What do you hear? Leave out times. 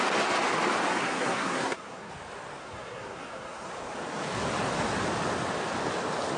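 Ocean surf washing up a sandy, pebbly shore, with wind rushing over the microphone.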